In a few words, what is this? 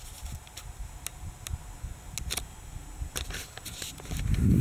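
wind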